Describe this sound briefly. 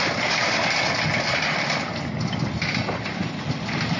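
Metal shopping cart rolling over asphalt, its wheels rumbling and the wire basket rattling.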